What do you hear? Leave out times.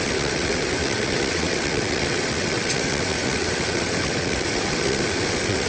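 Steady rushing of a mountain creek tumbling over boulders.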